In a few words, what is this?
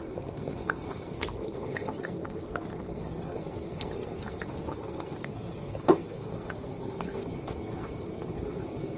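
simmering stew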